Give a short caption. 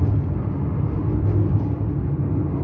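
Parsenn funicular car running downhill on its rails: a steady low rumble, with a few short clicks at irregular moments.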